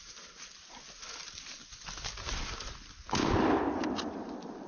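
A single shotgun shot about three seconds in, fired at a flushing woodcock, with a trailing echo. A rustle of brush builds for a second or two before it.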